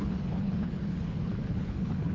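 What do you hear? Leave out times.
Boat under way at speed: a steady rush of wind on the microphone and water along the hull over the drone of the 115 hp outboard.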